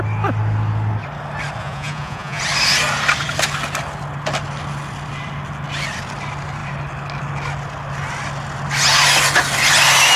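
Arrma Typhon 1/8-scale brushless electric RC buggy driving on asphalt: tyre hiss and motor whine swell as it speeds past about three seconds in, then again, louder and longer, from about nine seconds in. A steady low hum runs underneath.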